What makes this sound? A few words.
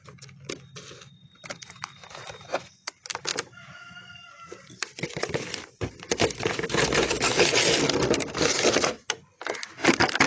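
pouring fertilizer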